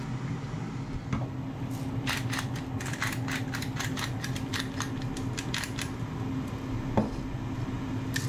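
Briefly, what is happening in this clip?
A Ninja dual-drawer air fryer's fan runs with a steady low hum.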